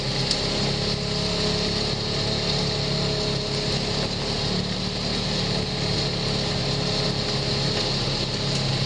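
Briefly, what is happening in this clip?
Side-by-side UTV engine running steadily as it drives along a dirt trail, heard from inside the cab.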